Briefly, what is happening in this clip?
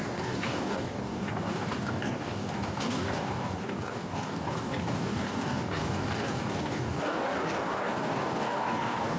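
Home-built, wood-fired Shay steam locomotive and its passenger car running on 12-inch gauge track, heard from aboard the train.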